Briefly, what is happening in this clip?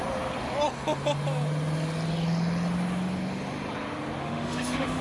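A car engine held at high revs during a tyre-smoking burnout.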